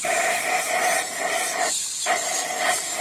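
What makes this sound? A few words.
spray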